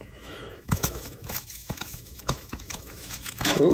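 Trading cards in clear plastic sleeves being handled and shuffled: soft plastic crinkling and rustling with a handful of short light clicks.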